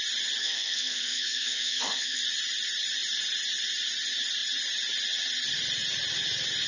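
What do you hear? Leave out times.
A steady, high-pitched hissing whine that does not change.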